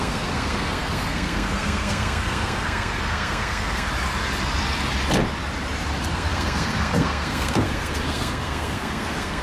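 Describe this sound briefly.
2015 Ford Explorer's 3.5-litre V6 idling steadily, a low even rumble, with a few short clicks and knocks scattered through.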